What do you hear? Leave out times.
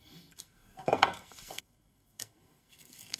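Butcher's cleaver chopping meat and bone on a chopping block.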